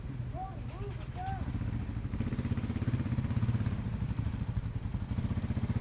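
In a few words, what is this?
dirt bike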